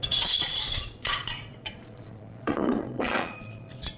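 Metal kitchen utensils clattering and clinking as a knife and cake server are picked up and handled, in several short bunches of sharp clinks.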